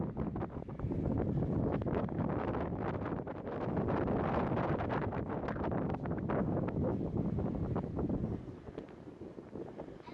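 Wind buffeting the microphone in loud, uneven gusts, easing off about eight and a half seconds in.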